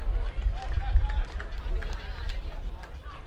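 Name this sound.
voices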